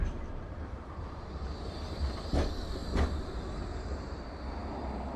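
A Blackpool Flexity 2 tram rolling slowly past at the platform, with a steady low rumble. About two and a half seconds in there are two clunks from its wheels on the track, half a second apart, and a faint high whine runs through the middle.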